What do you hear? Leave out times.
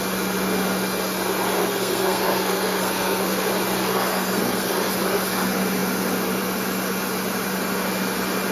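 Pressure washer running with a steady hum, its water jet hissing and spattering against the lawn mower's deck.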